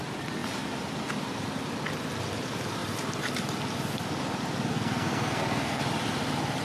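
Steady low rumble of a motor vehicle engine running, with a few faint clicks over it.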